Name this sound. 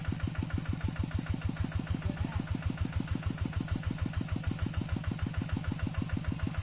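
tractor engine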